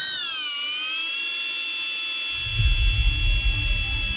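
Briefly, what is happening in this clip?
Small quadcopter drone's propellers whining at a steady high pitch just after spinning up.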